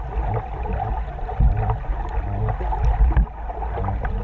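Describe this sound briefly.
River current heard through a submerged camera: a steady, muffled rushing of flowing water, dull and low with the high end cut off.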